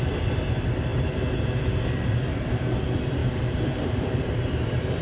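Double-stack intermodal container train rolling past: a steady rumble of freight car wheels on the rails.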